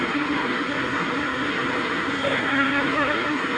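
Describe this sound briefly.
Hydraulic pump of a 1/14-scale RC hydraulic excavator running with a steady whine, its pitch sagging slightly a couple of times as the arm digs and lifts under load, over a constant hiss.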